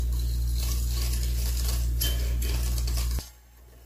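Wire whisk beating egg yolks and sugar in a glass bowl, the wires clinking against the glass a few times over a steady low hum. The sound cuts off suddenly about three and a half seconds in.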